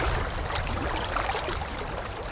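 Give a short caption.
Water ambience.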